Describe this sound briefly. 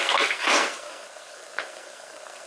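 Full white plastic drawstring trash bags crinkling and rustling as they are lifted and shifted about.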